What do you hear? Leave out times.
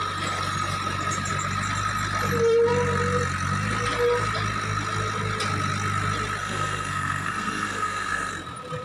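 Diesel engine of an Eicher tipper truck running steadily, its note shifting a few times as it works and pulls away.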